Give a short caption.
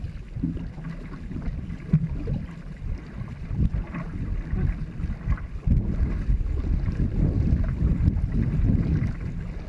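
Wind rumbling on the microphone over the splash and wash of a two-man racing canoe being paddled through the water.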